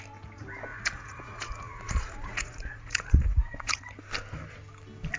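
Close-miked mouth chewing a mouthful of saucy steamed momo dumplings: repeated wet smacks and clicks, about one every half second, with a couple of low thumps near the middle.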